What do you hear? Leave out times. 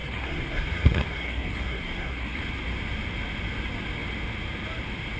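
Steady rush of air through an indoor vertical wind tunnel's flight chamber, with wind buffeting the microphone, starting suddenly and holding even.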